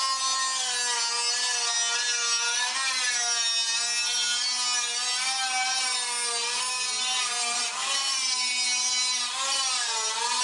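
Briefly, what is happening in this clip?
Angle grinder cutting through the steel wall of a 55-gallon drum: a loud, high whine that wavers in pitch as the wheel bites into the metal.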